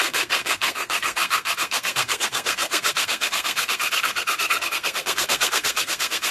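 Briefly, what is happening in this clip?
A strip of sandpaper pulled back and forth by hand, shoe-shine style, over the edge of a lockpick handle blank held in a vise, rounding off its square edges. The strokes are quick and even in a steady rhythm.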